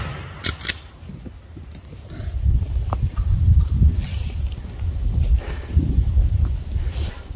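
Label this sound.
shotgun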